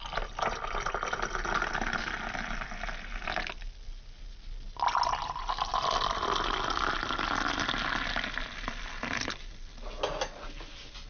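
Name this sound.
liquid pouring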